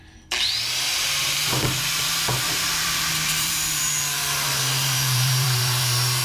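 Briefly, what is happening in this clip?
A handheld power tool spins a sanding disc against a pulley, grinding material off it.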